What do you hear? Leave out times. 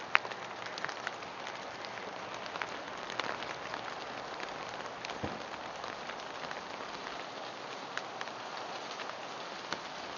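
A stream of urine splattering steadily, with scattered small crackles through it.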